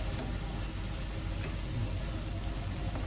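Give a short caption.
Cauliflower and baby corn sizzling steadily as they fry in a non-stick pan, stirred with a wooden spatula, with a few light taps of the spatula against the pan.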